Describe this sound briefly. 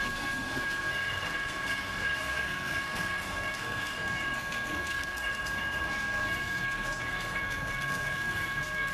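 Steady rain falling on a station platform while an Amtrak passenger train approaches.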